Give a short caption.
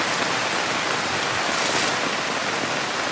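Very heavy rain falling steadily, a dense hiss with scattered sharp drop hits.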